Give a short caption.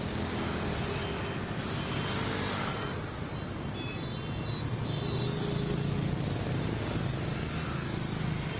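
Dense city street traffic, mostly small motorbikes and scooters with a few cars, engines running as they pass through an intersection.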